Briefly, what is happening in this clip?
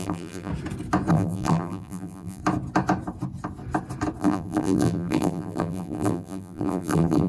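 A screwdriver turning out the Phillips screws of a top-load washer's shifter switch: irregular small clicks and metallic rattles.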